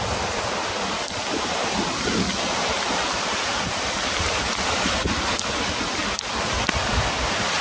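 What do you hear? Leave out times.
Floodwater rushing in a river in spate, a steady wash of water noise, with wind buffeting the microphone in low gusts.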